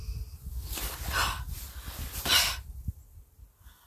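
A woman's two heavy sighing breaths, about a second in and again about two and a half seconds in. Low wind rumble on the microphone runs under them and dies away near the end.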